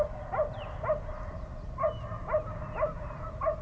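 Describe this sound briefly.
Geese honking.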